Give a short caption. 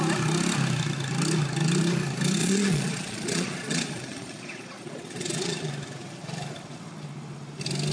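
Honda ATC70 three-wheeler's small four-stroke single-cylinder engine revving up and down as it is ridden.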